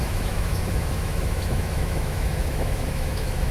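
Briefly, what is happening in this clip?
Interior noise of a Scania CN94UB Omnicity single-deck bus under way: a steady, loud low rumble from the engine and road.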